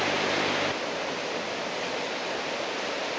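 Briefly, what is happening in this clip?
Heavy typhoon swell breaking and washing toward the shore.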